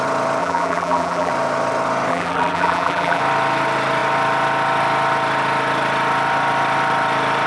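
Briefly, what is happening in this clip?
Briggs & Stratton Intek 20 hp lawn tractor engine running at high throttle on a freshly fitted original Nikki carburetor.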